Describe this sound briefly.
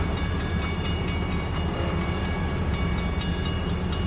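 An approaching Long Island Rail Road diesel train rumbles steadily.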